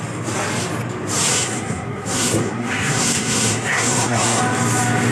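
Irregular metal scraping and rubbing from work on a donkey water pump's bearing end cap as it is fitted and tightened, with a few sharper knocks.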